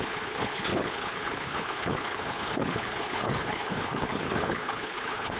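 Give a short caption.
Road vehicle engine idling steadily.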